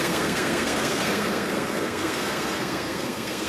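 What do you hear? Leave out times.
A freight train of tank cars rolling past at close range: a steady rumble of steel wheels on rail, with the clickety-clack of the wheels passing over rail joints.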